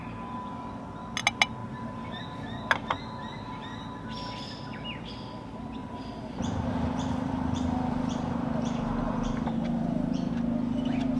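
Small birds chirping repeatedly, with a few sharp clicks: three in quick succession about one and a half seconds in and two more about a second later. About two-thirds of the way in, a steady low hum with a rushing background comes in under the chirps.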